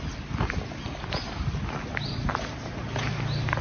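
Footsteps crunching on a gravel path at a steady walking pace, a little under two steps a second.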